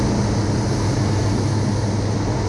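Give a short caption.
Light sport aircraft's Rotax 912 engine and propeller droning steadily at takeoff power, heard from inside the cockpit.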